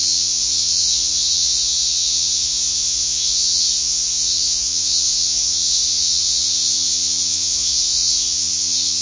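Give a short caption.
A steady, high-pitched chorus of insects with a shimmering pulse that comes and goes, over a low rumble.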